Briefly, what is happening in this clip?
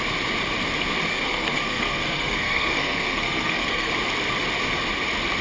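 Mountain stream rushing over rocks in a small whitewater cascade, a steady, unchanging rush of water close to the microphone.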